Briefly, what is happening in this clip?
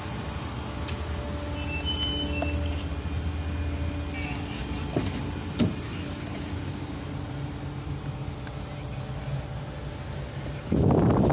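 Car engine idling with a steady low hum.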